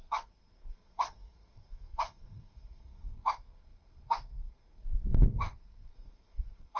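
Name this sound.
animal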